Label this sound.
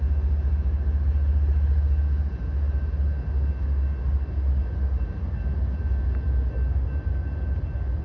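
diesel locomotive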